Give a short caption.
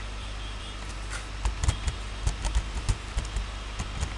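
Computer keyboard typing.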